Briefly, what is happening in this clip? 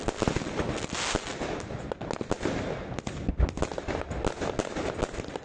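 Aerial fireworks going off in quick, overlapping succession: a steady run of bangs and crackling.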